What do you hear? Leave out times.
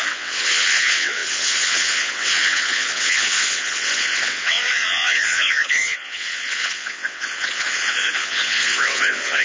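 Slalom skis scraping over hard, rutted snow, a steady loud hiss, with voices calling out a few times.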